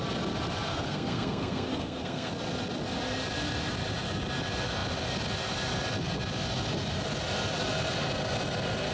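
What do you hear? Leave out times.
CFM LEAP-1A turbofans of an Airbus A321neo running at taxi power as the airliner rolls past: a steady jet roar with a faint whine on top.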